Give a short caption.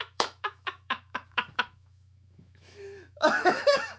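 A man laughing.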